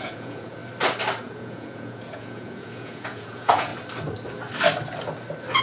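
A Chinese cleaver and a split rockfish knocking and scraping on a wooden cutting board: a few scattered soft knocks, and a short metallic ring from the blade near the end.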